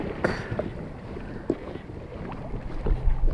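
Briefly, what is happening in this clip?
Choppy lake water slapping against a kayak hull.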